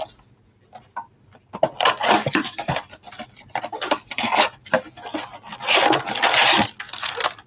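Crinkling and rustling of plastic trading-card pack wrappers and cards being handled. It comes in three crackly bursts separated by short pauses.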